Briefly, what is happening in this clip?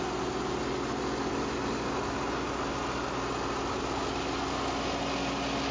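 Vintage Ferguson tractor engine running steadily at a constant speed.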